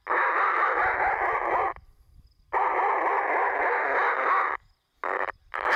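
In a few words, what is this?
horn loudspeaker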